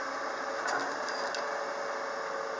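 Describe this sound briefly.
Komatsu PW150ES wheeled excavator's diesel engine running steadily.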